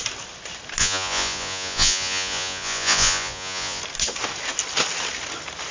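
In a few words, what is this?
impacts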